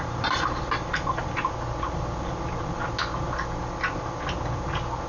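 Eating sounds: about a dozen irregular small clicks and smacks of chewing, close to the microphone.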